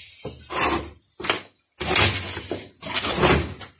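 A chainsaw body and hand tools being handled on a metal workbench: several separate knocks and clunks, the loudest about two seconds in.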